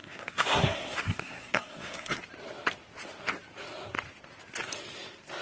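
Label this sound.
footsteps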